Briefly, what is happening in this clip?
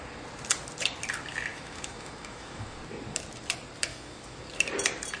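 Eggs cracked one after another into a glass bowl.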